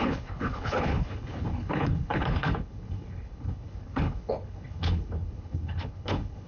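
Bernese mountain dog sniffing at the gap of a closed door: faint, short snuffles, a quick run of them in the first few seconds, then single sniffs now and then.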